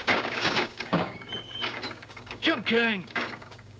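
A rapid mechanical rattle of clicks in the first second or so, followed by a short falling vocal sound near three seconds.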